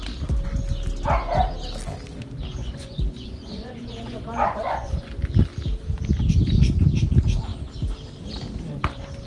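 A dog barking, two short barks about one and four and a half seconds in, with a low rumbling sound later on.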